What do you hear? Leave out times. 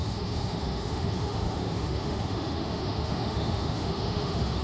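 New Holland CR8.90 combine harvester running steadily under load while harvesting corn, its engine and threshing drone unbroken.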